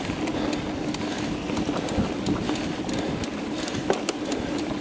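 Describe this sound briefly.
Mountain bike rolling fast over a dirt track: a steady hum from the tyres and drivetrain with frequent small clicks and rattles over bumps.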